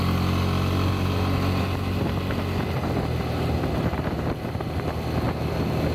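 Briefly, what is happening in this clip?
Small ATV's engine pulling away.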